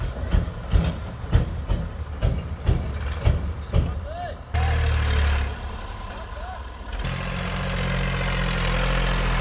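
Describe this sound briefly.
Tractor's diesel engine running under load as its front loader blade pushes loose soil.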